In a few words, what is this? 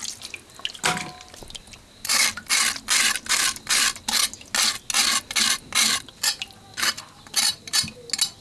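cleaver scraping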